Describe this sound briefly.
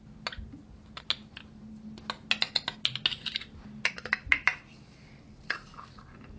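Glitter being shaken and tapped out of plastic tubes onto clear slime in a glass bowl: irregular sharp clicks and taps, with short hissing shakes of pouring glitter scattered through.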